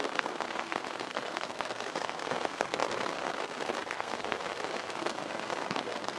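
Steady rain pattering close to the microphone: a dense hiss of many small drop ticks.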